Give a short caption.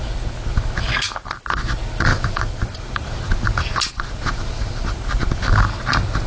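Scratching and rubbing handling noise from an earbud pressed against the camera microphone, with irregular sharp clicks and knocks as the tuning pin of a homemade crystal radio is pulled out and pushed into another station hole.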